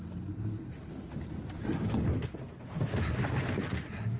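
A four-wheel-drive truck's engine running as the truck rams through a fallen tree, with a spell of cracking and crunching about one and a half seconds in. About a second of rushing, scraping noise follows before the steady engine hum returns.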